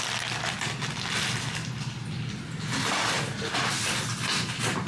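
Plastic packaging rustling and crinkling in handling, in irregular bursts, loudest right at the start and again about three and four and a half seconds in.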